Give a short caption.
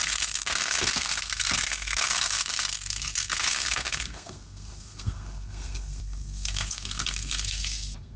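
Crumbly dyed clay blocks being squeezed and broken apart by hand.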